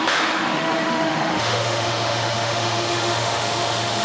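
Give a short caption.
Soukup Crafter woodworking machining centre running with a steady mechanical hum and several held tones.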